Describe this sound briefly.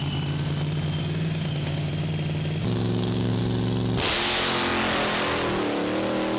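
Supercharged, nitro-burning Hemi V8 of a front-engine Top Fuel dragster, loud and steady at idle.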